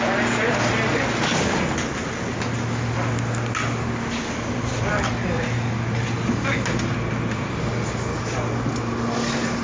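Steady hum of a train carriage's ventilation and electrics, with a loud knock about one and a half seconds in and a few lighter knocks and clicks as a moped is handled aboard.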